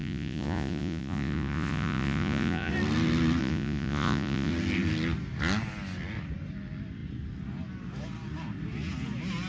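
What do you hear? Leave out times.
Motocross dirt bike engines revving up and down through the gears as the bikes ride past, the pitch rising and falling again and again.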